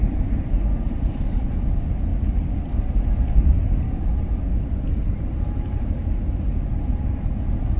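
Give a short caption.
Steady low rumble of a motorboat underway, its engine running with water noise, and a faint whine above the rumble.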